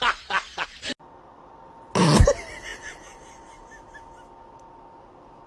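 A person laughing in quick bursts, cut off after about a second. Then one short, loud honk-like sound.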